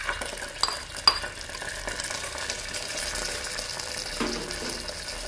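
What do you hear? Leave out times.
Hot ghee with fried cashews poured into the hot sago payasam, sizzling steadily.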